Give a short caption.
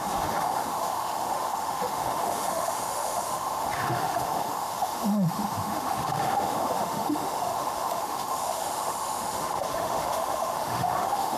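Underwater sound of a scuba diver's regulator.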